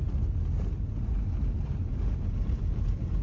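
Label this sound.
car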